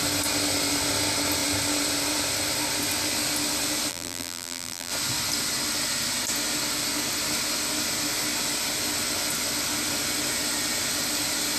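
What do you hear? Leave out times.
Kitchen tap running steadily into a stainless steel sink, with a few small ticks.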